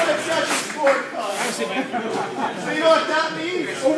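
Indistinct chatter of several people talking at once in a gym hall, with a few brief sharp sounds.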